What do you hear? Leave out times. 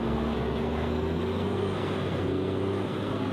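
Heavy Tatra off-road trucks' diesel engines running and revving as they crawl over rough ground, the engine pitch rising and falling through the gears.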